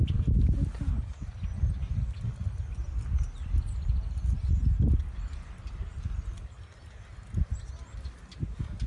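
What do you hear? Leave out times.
Hoofbeats of a ridden three-year-old mustang on the deep sand of a pen.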